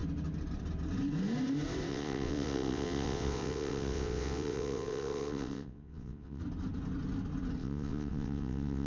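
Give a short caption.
Drag-racing car's engine heard loud from inside the cabin.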